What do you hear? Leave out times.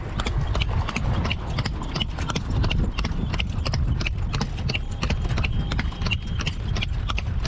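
Horse's hooves clip-clopping steadily as it pulls the ride along, over a continuous low rumble.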